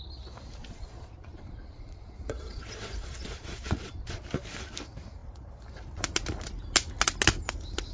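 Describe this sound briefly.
Wood fire burning in a metal fire pit as the planks catch.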